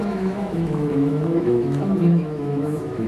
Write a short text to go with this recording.
Tastevere, Rome. Walk toward the Vatican past restaurants and a cellist up to a man who says, "Prego." 8:00 PM 15 Sept 2012. Zoom H2n.